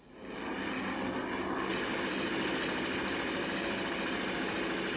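Aircraft engine noise that swells up about half a second in, then runs loud and steady.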